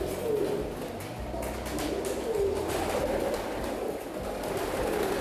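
Domestic pigeons cooing, many overlapping coos rising and falling one after another, with a few short clicks among them.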